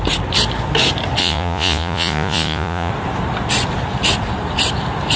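Aerosol spray paint can hissing out red paint in a string of short bursts, about two or three a second, with a brief pause about halfway through.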